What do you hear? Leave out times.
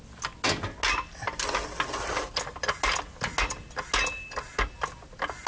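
Hammer blows driving out a trailer leaf-spring mounting bolt: a dozen or so sharp metal knocks at an uneven pace.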